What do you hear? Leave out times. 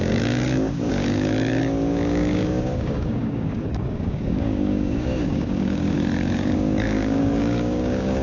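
Motorcycle engine heard from on board, revving hard under acceleration: the pitch climbs through each gear and drops back at every shift, several times over.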